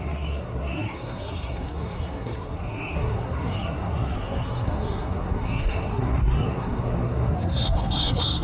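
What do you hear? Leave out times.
Chickadees, fledglings among them, calling: a steady run of short high chirps.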